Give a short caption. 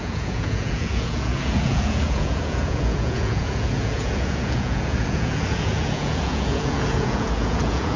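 Street traffic: motor vehicles running and passing, a steady low rumble with engine hum.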